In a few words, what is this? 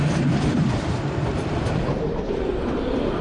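train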